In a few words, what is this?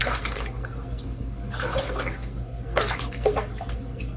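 stirring liquid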